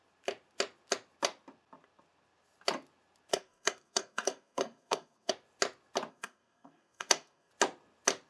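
Light mallet taps on the Honda VTX1800's aluminium clutch cover, about three a second. There are five taps, a short pause, then a long run of about twenty more. The taps are trying to break the cover's RTV sealant loose, and the cover is not coming free.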